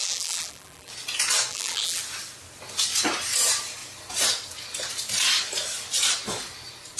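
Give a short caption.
Cardboard and plastic packaging being handled: an irregular run of short rustles, scrapes and knocks as a turntable mat is slid out of its cardboard sleeve and the box is worked through.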